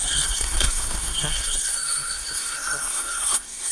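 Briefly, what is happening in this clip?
Dremel rotary tool with a cut-off wheel cutting through thin metal sheet: a high-pitched whine with a rasping edge. The pitch sags as the wheel bites into the metal and recovers.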